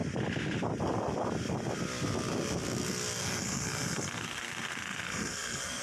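Motorcycle engine running close by, loud, its pitch shifting as it goes.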